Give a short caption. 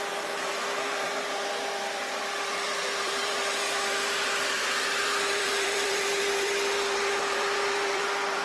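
Loud steady drone of running machinery with a constant whine, like a large blower fan.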